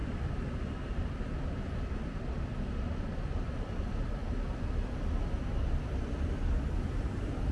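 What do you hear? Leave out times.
Ambience of a busy train-station hall.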